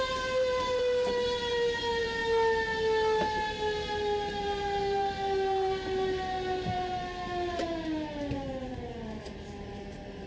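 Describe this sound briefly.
Fire engine siren: one loud wailing tone that slowly sinks in pitch.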